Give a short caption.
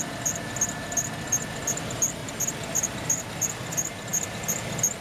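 1995 Ford Flareside pickup's engine idling.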